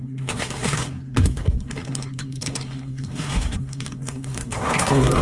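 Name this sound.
food preparation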